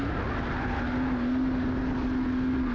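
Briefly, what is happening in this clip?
Ford Falcon drift car in a slide, its engine held at high, steady revs with tyres squealing.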